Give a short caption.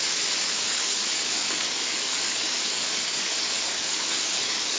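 Pig feet deep-frying in a wok of hot oil, the oil sizzling as one steady, even hiss.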